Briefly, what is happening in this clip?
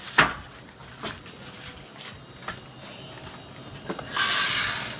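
Wooden-framed screen door being opened and handled: a few sharp wooden knocks and clacks.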